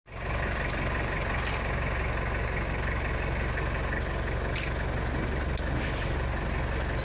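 A vehicle engine idling steadily, a low even rumble, with a few brief faint clicks.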